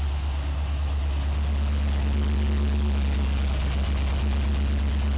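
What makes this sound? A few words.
truck engine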